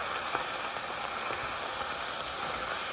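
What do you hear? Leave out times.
Wild greens cooking down in a hot pan with a little water, giving a steady simmering hiss, with a few light taps as a wooden spatula stirs them.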